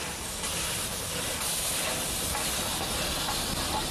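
Steam locomotive passing close by, its steam hissing over the rumble of the running gear. The hiss grows louder about half a second in and again a second later as the engine draws level.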